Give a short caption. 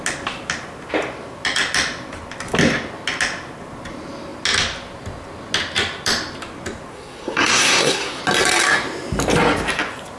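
Metal hardware handled on a wooden tabletop.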